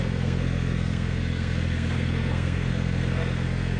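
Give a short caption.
Tow vehicle's engine running steadily at low speed while backing a travel trailer into a campsite.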